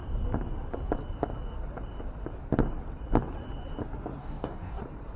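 Aerial fireworks going off in a rapid, irregular string of bangs, two louder ones about three seconds in, over a steady low rumble.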